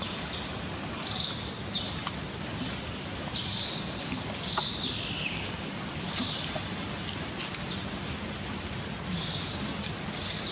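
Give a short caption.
Outdoor forest ambience.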